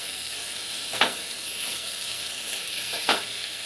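Grated raw mango sizzling in hot ghee in a nonstick pan as it is stirred with a spatula, with two sharp knocks of the spatula on the pan, about a second in and again about two seconds later.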